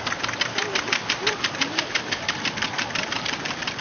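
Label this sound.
engine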